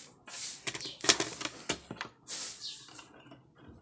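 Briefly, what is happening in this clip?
Irregular clicks, clacks and rustling of small metal and plastic parts of a solar floodlight being handled and fitted together.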